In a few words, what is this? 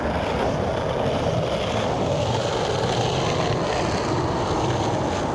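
skateboard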